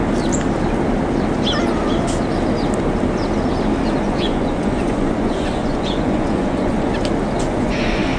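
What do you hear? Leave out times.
Small songbirds giving scattered short, high chirps over a steady low outdoor background rumble.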